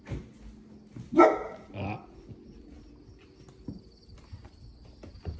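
Large black mastiff-type dog barking twice: one loud bark about one and a half seconds in and a shorter, quieter one right after.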